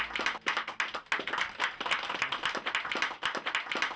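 A small group of people applauding, many hands clapping quickly and unevenly.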